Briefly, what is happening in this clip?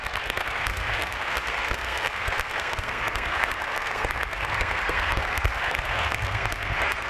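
Audience applauding.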